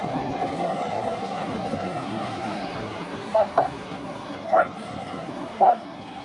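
A steady rush of beach surf and traffic, with a dog barking four short barks about halfway through, the first two close together.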